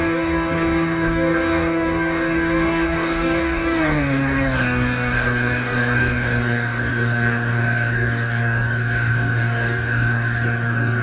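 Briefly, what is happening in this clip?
Brushless electric motor and propeller of a Skywalker 1680 RC plane, heard from the aircraft, droning steadily at throttle.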